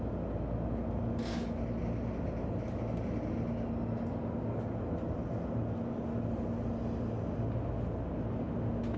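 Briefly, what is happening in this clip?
Steady hum of a JR East E233 series electric train standing at a station, heard inside the driver's cab.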